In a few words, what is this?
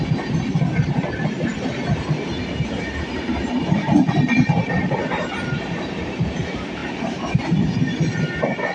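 passing train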